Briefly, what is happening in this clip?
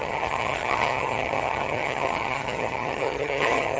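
Electric commuter train of the Wakayama Electric Railway Kishigawa Line running along a single track, heard from the front cab: a steady running noise with scattered clicks from the wheels.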